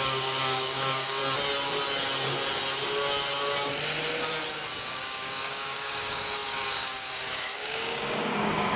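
Electric angle grinder with a flap disc grinding rust off the steel edge of a car fender: a steady motor whine under a loud grinding hiss. About seven and a half seconds in, the grinding hiss drops away and the motor note rises.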